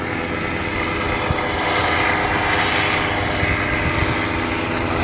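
Powered paraglider trike's engine and propeller running overhead with a steady drone, growing a little louder about one and a half seconds in.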